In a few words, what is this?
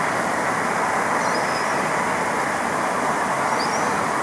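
bird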